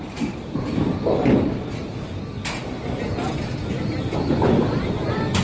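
Bowling alley noise: a steady rumble of balls rolling on the lanes and ball return under background chatter, with two sharp knocks, about two and a half seconds in and near the end.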